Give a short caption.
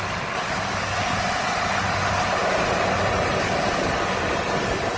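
Kubota DC-70 combine harvester running under load as it cuts rice.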